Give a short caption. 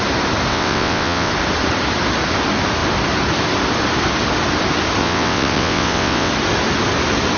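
Rushing white water of mountain waterfalls and a cascading creek, running high with late snowmelt.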